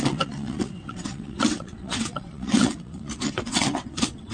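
Irregular clicks, knocks and scrapes of an engine side cover being handled and fitted onto a Honda X-Blade motorcycle engine over the magneto coil plate, about two a second.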